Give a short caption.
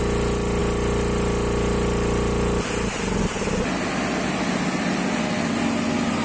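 Hatlapa W 220 air compressor running under test, a loud, steady mechanical drone.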